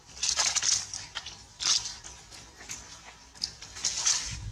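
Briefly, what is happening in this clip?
Leafy twigs rustling and crackling in short bursts, several times, as a baby macaque climbs and pulls on the branches, with a few low bumps.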